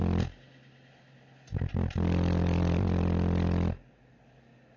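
Skar Audio VD12 car subwoofers playing a bass-heavy track at full level: long, deep bass notes that cut in and out abruptly. A short note ends about half a second in, a few quick stabs follow, then a long note of nearly two seconds, with quieter gaps between.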